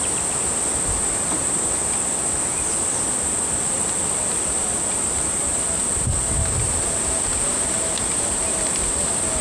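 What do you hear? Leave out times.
Insects droning steadily at one high pitch, without a break.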